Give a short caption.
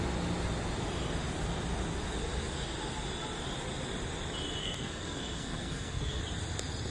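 Steady outdoor night background.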